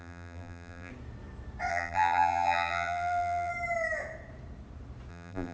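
A rooster crows once, a single call of about two and a half seconds that drops in pitch at the end, over a steady low background rumble.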